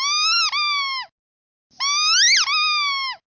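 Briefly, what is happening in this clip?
Rubber duck squeak toy squeezed over and over: quick runs of short, high squeaks in bursts with short silences between.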